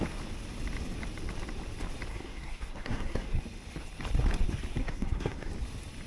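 Electric mountain bike riding down a leaf-covered forest trail: tyres rolling through fallen leaves, with the bike rattling and many irregular clicks and knocks over bumps. A heavy thump comes about four and a half seconds in as the bike drops over a bump.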